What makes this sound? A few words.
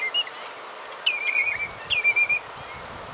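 bird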